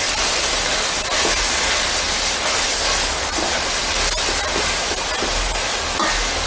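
Chorizo frying in its own fat in a dry enamel pot, a steady sizzle, with a metal spoon stirring and breaking it up. About five and a half seconds in there is one sharp clink as the spoon strikes the pot.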